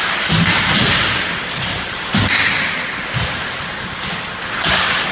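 Ice hockey play in a rink: scattered knocks and thuds of sticks, puck and boards, about five over a few seconds, the sharpest a crack near the end.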